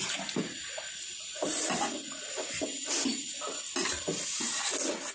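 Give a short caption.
Noodles being slurped and chewed close to the microphone, with a spoon and fork clicking and scraping on a plate several times.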